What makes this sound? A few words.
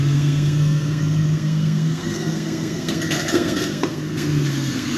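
motor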